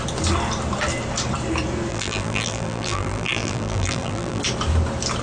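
Close-up mouth noises of people eating: chewing with short wet smacks and clicks, irregular, about two a second, and a few soft thumps.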